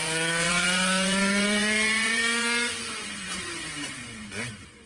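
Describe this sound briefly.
Liquid-cooled 70cc TRD two-stroke moped engine with a Stage6 exhaust, on a dyno at full throttle.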